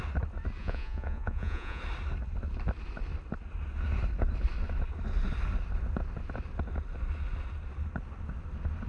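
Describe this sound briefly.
Wind rumbling on the microphone of a camera moving fast downhill behind a snowboarder, with the hiss and scrape of snowboard edges sliding over packed snow.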